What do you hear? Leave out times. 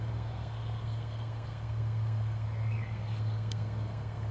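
Camera shutter clicking a handful of times, several in quick pairs, as close-up photographs are taken. Small birds chirp throughout, over a steady low rumble.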